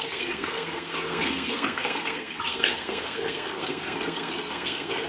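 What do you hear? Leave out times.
A thin stream of tap water pouring steadily into a full plastic bucket, with a parrot bathing in the falling water, splashing as it spreads its wings and tail.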